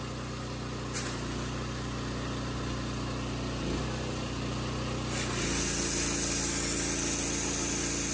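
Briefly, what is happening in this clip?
Direct-drive gas pressure washer running steadily, its engine note under the hiss of the high-pressure water jet from the wand.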